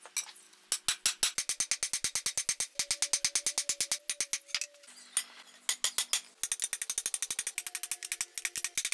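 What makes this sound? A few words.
hammer on anvil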